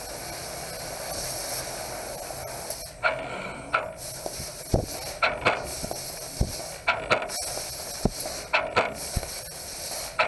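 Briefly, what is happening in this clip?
Fiber laser cutting head cutting 16-gauge stainless sheet.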